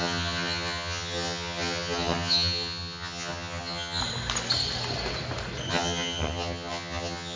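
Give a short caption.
Table tennis balls clicking off paddles and tables, a point being played amid rallies at many nearby tables, over a background murmur of voices.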